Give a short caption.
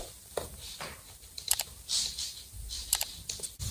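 Light clicks and taps of kittens' paws and claws on a hard laminate floor as they walk about.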